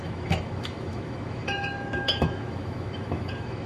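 A brief light clink that rings with a short high tone about two seconds in, among a few soft clicks.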